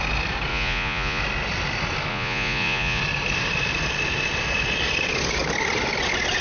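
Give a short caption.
Helion Dominus 10SC RC short-course truck's brushed electric motor and drivetrain whining, the pitch rising and falling again and again as the throttle is worked.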